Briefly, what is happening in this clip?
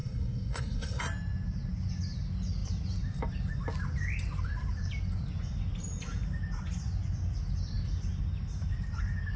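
Scattered sharp clinks and knocks of stainless-steel camping coffee gear being handled and set down.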